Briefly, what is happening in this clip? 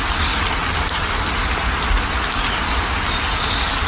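Small indoor tabletop fountain running: water trickling steadily off a cement disc into a bowl of pebbles, a soft even splashing.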